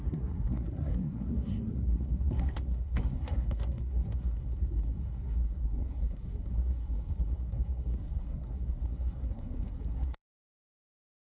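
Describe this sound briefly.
Car interior sound while driving.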